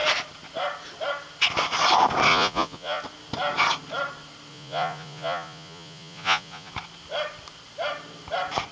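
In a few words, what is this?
dog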